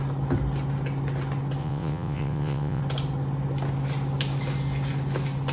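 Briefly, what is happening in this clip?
Close-up eating sounds: chewing and biting of fast food.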